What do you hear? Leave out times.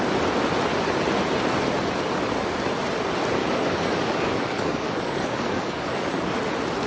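Summer hailstorm with heavy rain: hailstones and rain falling hard as a dense, steady hiss and patter.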